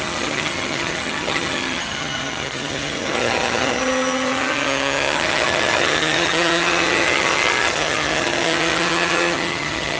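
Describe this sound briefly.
Revolution A-1 500SC prototype race car's engine heard from the cockpit at full throttle.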